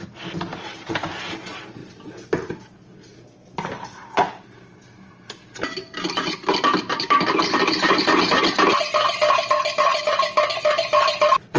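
Dishes, pots and cutlery clinking and clattering in irregular knocks, busier and louder in the middle stretch.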